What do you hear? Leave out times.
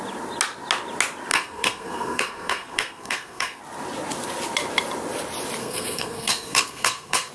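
Hammer blows driving a wedge into a wooden bending form to lock a steamed hickory stave in place.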